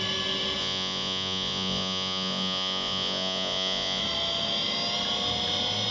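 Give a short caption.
Silverson high-shear mixer's electric motor and rotor running with a steady whine.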